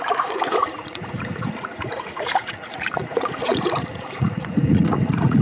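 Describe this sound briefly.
Water splashing and trickling around a kayak in irregular bursts as the paddle dips.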